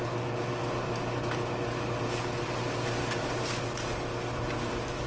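Steady background hum and hiss, with faint scattered rustles and crackles of shredded paper and plastic as gloved hands dig through a pile of shredded refuse.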